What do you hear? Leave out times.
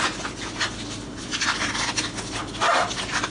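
Paper rustling and crinkling as a printed sheet is cut out with small scissors and folded by hand into a paper fortune teller.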